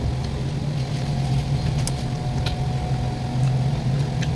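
Steady low mechanical hum, with a few faint, scattered clicks from chewing and handling grilled isaw skewers.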